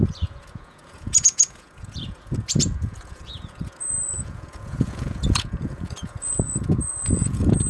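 Great tits fluttering on and off a wooden bird feeder close by, their wingbeats coming in repeated irregular bursts, with a few sharp clicks in the first seconds. Thin, very high short calls sound four times, once midway and three times near the end.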